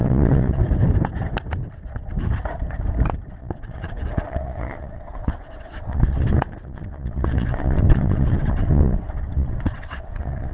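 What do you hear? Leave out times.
GT DHi downhill mountain bike ridden fast down gravel and dirt trail, heard from an onboard camera.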